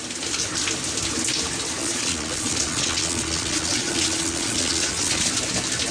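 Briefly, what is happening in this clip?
Fairly heavy rain falling steadily: a dense hiss of rain with many separate drops splattering close by. A faint steady hum runs underneath.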